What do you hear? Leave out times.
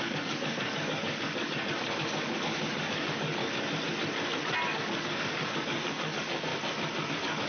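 24×16 SMG jaw crusher running and crushing rock: a loud, steady mechanical clatter with a fast, even pulse.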